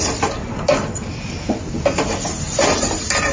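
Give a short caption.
Wooden spoon stirring peas and chopped carrots in an aluminium pot, with irregular scrapes and knocks against the metal, over a faint sizzle of the vegetables frying in ghee.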